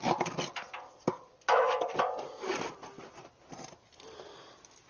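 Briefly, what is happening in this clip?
Small metal ash tool scraping and scooping clumped ash mixed with oil-dry absorbent across the floor of a steel Breeo fire pit.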